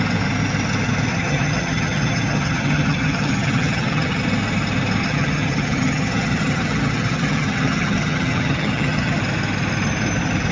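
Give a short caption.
New Holland Workmaster 75 tractor's diesel engine running steadily at idle.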